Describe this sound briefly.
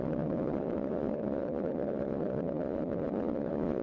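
A vehicle running steadily along a gravel road, mixed with heavy wind noise on the microphone.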